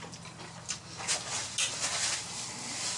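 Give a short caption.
Close-miked eating of broth-soaked corn on the cob: a string of wet bites, crunches and mouth clicks.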